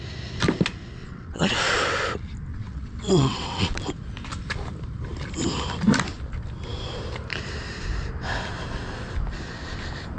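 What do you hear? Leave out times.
Scattered footsteps and knocks on a concrete roof, with a person's heavy breaths and short grunts, over a steady low rumble of wind on the microphone.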